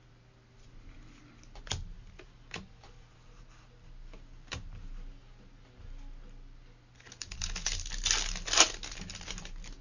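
A Bowman baseball card pack's wrapper being torn open about seven seconds in: a crinkling, crackling rip lasting about two seconds, with one sharp snap near its end. A few faint clicks come before it as cards are handled.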